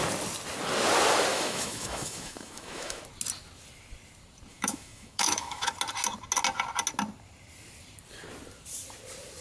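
Rustling of canvas and clothing, then a run of light metallic clicks and clinks from a metal camp lantern's frame and handle as it is picked up and handled.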